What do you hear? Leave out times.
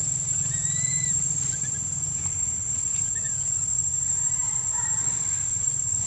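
Steady high-pitched insect drone, with a few short arching squeaks coming now and then.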